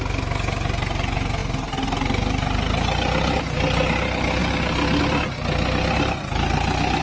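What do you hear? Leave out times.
Sonalika DI 750 tractor's diesel engine running hard under load as the tractor climbs a steep sand slope, its rear wheels slipping and spraying sand.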